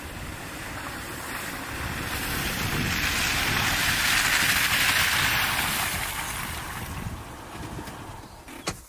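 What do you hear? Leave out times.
Toyota FJ Cruiser driving slowly over a grassy bush track toward and past.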